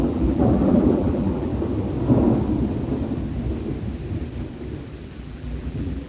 Sound effects > Natural elements and explosions
THUN-Samsung Galaxy Smartphone, CU Boom, Big, Rumble, Distant Static Like Rain Nicholas Judy TDC
A big thunder boom, then rumble with distant static-like rain.
big, boom, distant, Phone-recording, rain, rumble, static, thunder